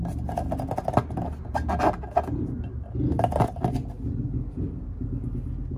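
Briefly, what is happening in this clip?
Hands rubbing and squeezing filled latex balloons: dense runs of scraping, squeaky rubbing strokes.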